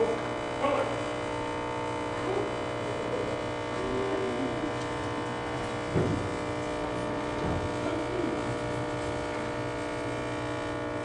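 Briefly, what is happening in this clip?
Steady electrical buzzing hum with many fixed tones, typical of a sound system or recording hum, with a few short knocks.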